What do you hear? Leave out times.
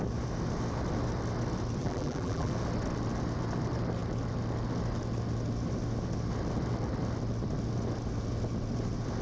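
Motorcycle engine running steadily at cruising speed, a constant low drone with no change in pitch, under a continuous rush of wind and road noise.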